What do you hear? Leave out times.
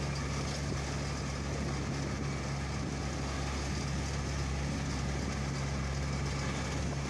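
Yanmar tractor's diesel engine running steadily as it travels at road speed, heard from close behind along with the following vehicle's own engine and wind noise.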